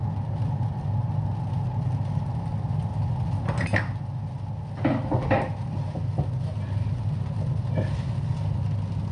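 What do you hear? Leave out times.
Steady hum of a kitchen range-hood fan, with a spatula and chopsticks scraping and clinking against a wok as rice noodles are tossed.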